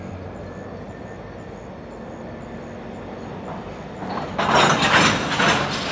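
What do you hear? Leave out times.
Freight train of covered hopper cars rolling slowly past, steel wheels and couplers knocking and clanking on the rails.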